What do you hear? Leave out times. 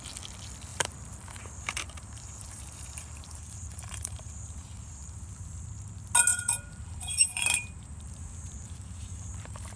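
Stainless steel cook kit being handled and stacked.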